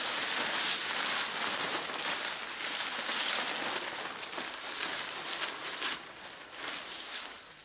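Waterproof tarp sheet rustling and crinkling as it is handled and pulled over a taut ridgeline, with sharp crackles from the stiff fabric. The rustling dies down near the end.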